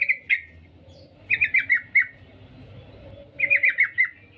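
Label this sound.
bulbul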